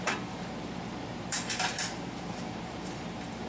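Small metal clicks and clinks as a Phillips screw is worked out of an ATV rear brake master cylinder held over a sheet-metal drip tray: one sharp click shortly after the start, then a quick cluster of clinks around one and a half seconds in, over a steady low hum.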